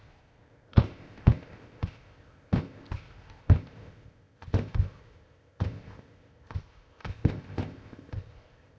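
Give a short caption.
Fireworks going off: a string of sharp, loud bangs from bursting shells, each with a short echoing tail.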